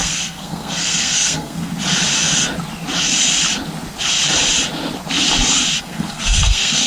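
Fly line being stripped in by hand through the rod rings on the retrieve: a faint hiss about once a second, with a light knock of handling near the end.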